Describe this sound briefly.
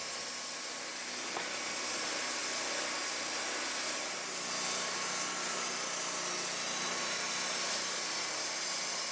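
Wood-Mizer LT40 band sawmill running, its band blade cutting through a log with a steady high hiss over the engine.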